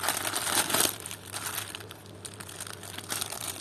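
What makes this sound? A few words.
plastic bag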